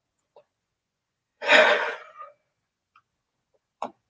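A single audible sigh, a breathy exhale of under a second, about one and a half seconds in.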